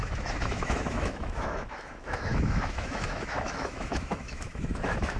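Enduro mountain bike descending a rough dirt trail at speed: tyres crunching over loose dirt and ruts, with a quick string of knocks and rattles from the bike. It eases briefly about two seconds in, then picks up again.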